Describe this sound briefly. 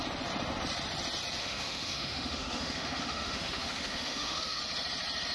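Engine-driven circular sawmill blade ripping a mahogany slab, with the engine running steadily underneath. The high hiss of the cut comes and goes.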